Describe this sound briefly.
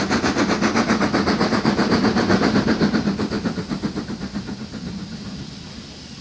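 Steam locomotive working a train.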